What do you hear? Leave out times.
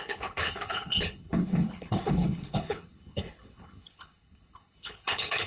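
Metal dishes clinking and knocking as they are washed by hand, with water poured from a metal kettle splashing into a metal bowl.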